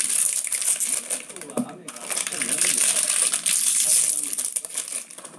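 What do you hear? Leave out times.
Foil wrappers of Bowman Draft baseball card packs crinkling in repeated bursts as the packs are handled and torn open.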